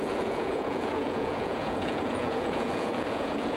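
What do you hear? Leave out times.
Steady running noise of a moving passenger train heard from inside the carriage, its wheels running on the rails.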